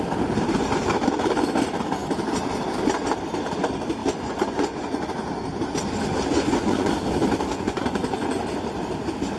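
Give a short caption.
Metre-gauge passenger train coaches passing close at speed: a loud rattling rumble from the wheels and bogies, with frequent clicks.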